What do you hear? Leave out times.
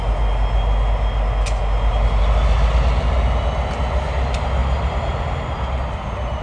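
Diesel engines of two EMD road-switcher locomotives, a GP50 and a GP38-2, running light with no cars.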